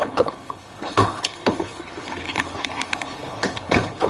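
Hands unplugging a plastic electrical connector and pulling wiring free on the air-filter housing: a string of small, sharp plastic clicks and knocks with handling rustle, the loudest knock near the end.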